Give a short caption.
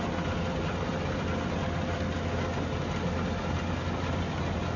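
Diesel engine of a Kubota DC-105X combine harvester running steadily at a constant speed, a loud, even drone with a deep hum.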